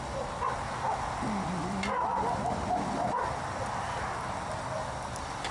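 A dog whining softly a few times in the middle, short whimpers over a low whine, with a few faint clicks.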